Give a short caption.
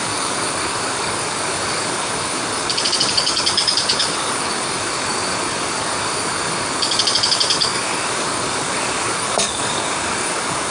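Steady rush of water pouring over a weir.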